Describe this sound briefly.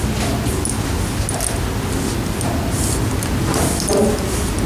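Light, irregular clinking and clicking of a horse's bridle hardware (metal buckles, clips and bit rings) as the bridle is handled and adjusted at the horse's head.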